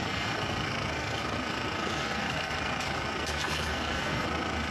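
Sunfish on an ice rod being reeled up and pulled out of the ice hole, with a short burst of clicks about three and a half seconds in, over a steady electric hum.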